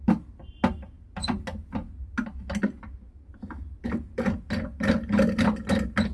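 Metal clamp block of a pre-ink stamp making machine being pushed back into place and its top screw knob turned, giving a run of irregular clicks and knocks that grows quicker and denser about three and a half seconds in, over a low steady hum.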